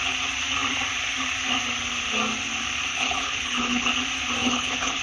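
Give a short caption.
Wet-forest ambience after rain: a steady high hiss, with a low, wavering, pulsing sound underneath.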